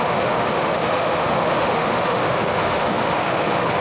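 Steady, even hiss of background noise with a faint constant hum, unchanging throughout.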